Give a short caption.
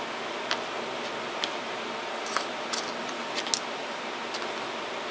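Light clicks and taps of small flashlight mounts being set down and shifted on a cutting mat, about nine in all, scattered irregularly, over a steady background hiss.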